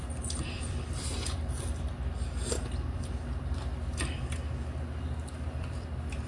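Eating sounds: noodles being slurped and chewed, with a fork and chopsticks clicking and scraping in instant-noodle cups, a few sharp slurps or clicks standing out. A steady low hum runs underneath.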